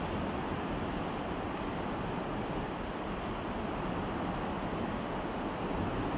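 Steady rushing noise of wind on the microphone and the flowing river, even and unbroken with no distinct events.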